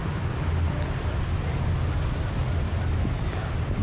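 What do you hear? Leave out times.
Steady low engine rumble with wind noise on the microphone.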